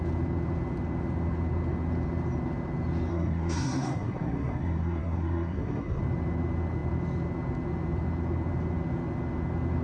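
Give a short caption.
Boeing 737-800's CFM56-7B jet engines droning steadily, heard inside the passenger cabin.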